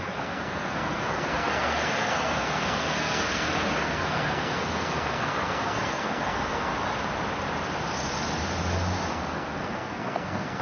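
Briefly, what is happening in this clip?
City street traffic.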